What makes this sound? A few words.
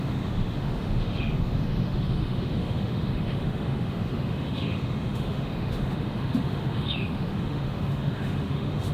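birds, golf club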